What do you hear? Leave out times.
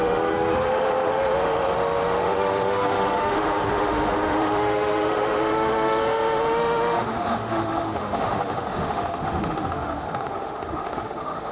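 Two-stroke engine of a Dadalt MR 60 minibike under way, its pitch climbing as it accelerates.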